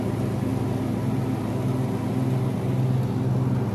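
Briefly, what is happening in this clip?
Kubota T1600 riding mower's small two-cylinder diesel engine running steadily under load, with the rebuilt mower deck's blades spinning and blowing out chopped dry leaves; the freshly rebuilt spindles run as they should, without grinding.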